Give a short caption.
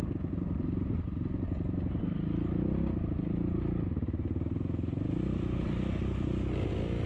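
Off-road motorcycle engine running hard under load, its pitch rising and falling over and over with throttle and gear changes.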